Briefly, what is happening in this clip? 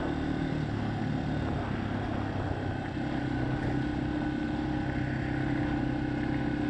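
Yamaha XT250's air-cooled single-cylinder engine running as the motorcycle is ridden. Its pitch sags and climbs again a few times.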